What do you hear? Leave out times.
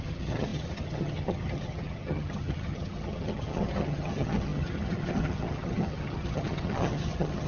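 Cab interior of a Nissan Patrol 4x4 crawling down a steep rocky off-road slope: the diesel engine running low and steady, with frequent knocks and rattles as the wheels and body work over the rocks.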